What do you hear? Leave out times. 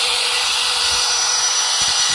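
Electric router running at constant speed with its bit cutting a hinge mortise in a wooden door edge through a plastic hinge template.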